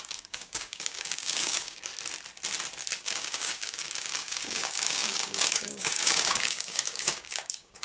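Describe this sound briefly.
Plastic packaging crinkling and rustling as a plastic-wrapped bundle of bagged diamond-painting drills is handled, full of small crackles.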